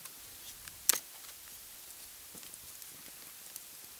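A few small, sharp clicks and snaps of dry wooden sticks, the loudest about half a second in, with fainter ticks later.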